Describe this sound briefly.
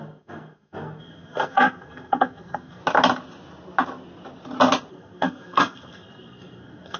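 Kitchen items being handled: a series of short clinks and knocks from steel containers on a shelf, and the rustle of a plastic packet.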